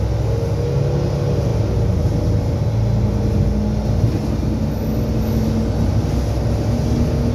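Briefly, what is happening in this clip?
Inside a Mercedes-Benz Citaro city bus under way: steady engine drone and road rumble.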